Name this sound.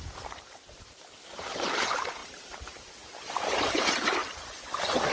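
water splashing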